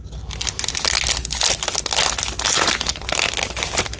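Clear plastic team bag crinkling and crackling in the hands as its sealed top flap is pulled open, a dense run of irregular crackles starting about half a second in.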